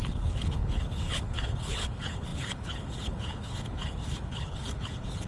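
A Battle Horse bushcraft knife shaving thin curls down a wooden stick to make a feather stick: a run of short scraping strokes, about two to three a second.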